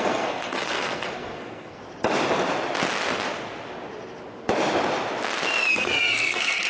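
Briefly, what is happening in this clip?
World Class Fireworks 'Trash Panda' 37-shot, 200-gram firework cake firing.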